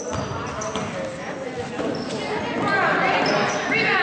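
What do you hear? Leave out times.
Basketball bouncing on a hardwood gym floor during play.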